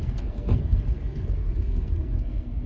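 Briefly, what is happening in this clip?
Low, steady rumble of a car driving on a wet town street, heard from inside the cabin: engine and tyre noise.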